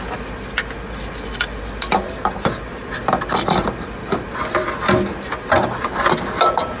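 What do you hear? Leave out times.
Hand tools and metal parts clinking and knocking while the belt tensioner and fan drive of a DAF CF85 truck engine are worked on.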